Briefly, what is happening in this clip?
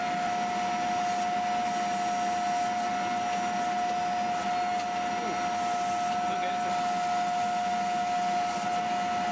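Hydraulic forging press running with a steady, high-pitched whine from its pump and motor while its dies squeeze a red-hot Damascus steel billet.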